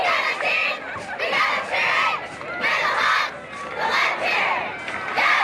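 A cheerleading squad shouting a cheer in unison, in short rhythmic shouted phrases.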